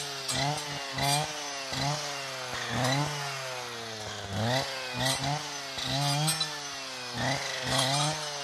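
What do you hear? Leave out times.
Husqvarna 545RXT brushcutter's two-stroke engine driving a saw blade through brushwood stems, revved up and eased off over and over.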